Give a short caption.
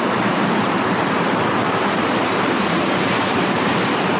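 Steady, even background hiss of a large, empty covered train station hall.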